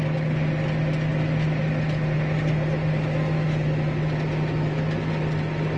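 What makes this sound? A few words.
tractor engine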